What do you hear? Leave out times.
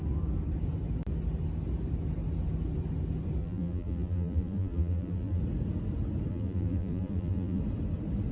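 Steady low rumble inside an airliner cabin in flight, from the engines and the air rushing past.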